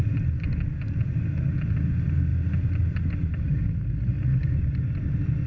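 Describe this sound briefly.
An ATV's engine running steadily at trail speed while riding over a rough dirt trail, its pitch shifting a little with the throttle, with scattered knocks and rattles from the bumps.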